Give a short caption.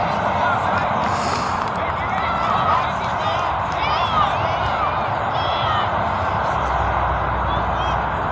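Youth soccer players and sideline spectators calling out at a distance, short shouts over a steady outdoor murmur.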